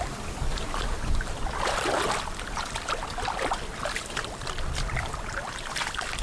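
Shallow muddy water splashing and sloshing as hands grope through it and bare feet wade, with wet mud squelching. There are many short splashes and one longer slosh about one and a half seconds in.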